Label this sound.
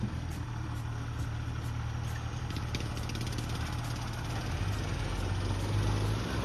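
go-kart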